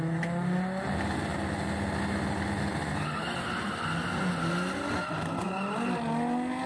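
Drag-race cars, a Volkswagen Golf and an Audi sedan, revving hard at the start line, then launching with tyre squeal and accelerating away, the engine pitch climbing near the end.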